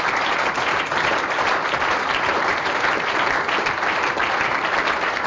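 Large audience of party delegates applauding, a steady, dense clapping in response to a speaker's thanks.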